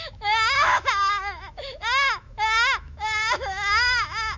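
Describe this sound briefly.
A high-pitched voice whimpering and crying in a run of short wavering wails, each rising and falling in pitch, with short gaps between them.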